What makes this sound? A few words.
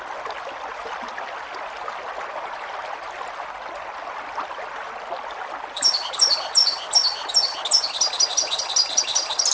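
bird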